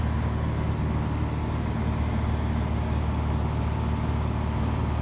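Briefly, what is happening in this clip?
A Piper Dakota's six-cylinder Lycoming O-540 engine and propeller running steadily at cruise, heard inside the cabin in flight.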